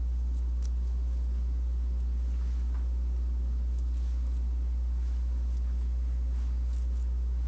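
A steady low hum with a few faint clicks and no speech.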